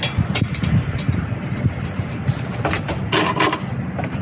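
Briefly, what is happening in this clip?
Scattered light clicks, clinks and scrapes of hands working on a small air compressor's metal top cover and brass fittings.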